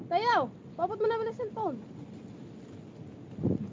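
A goat bleating twice: a short call that rises and falls, then a longer call held at one pitch with a wavering quiver. A brief low thud follows near the end.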